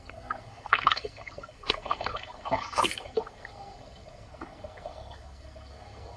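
Water sloshing and dripping in scattered small splashes as hands hold and shift a large common carp in a shallow tub of water.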